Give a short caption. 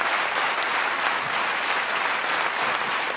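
Live audience applauding steadily, many hands clapping at once.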